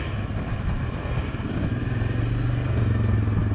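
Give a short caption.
Suzuki KingQuad 750 ATV's single-cylinder engine running steadily under throttle while riding, swelling and easing a little as the throttle changes.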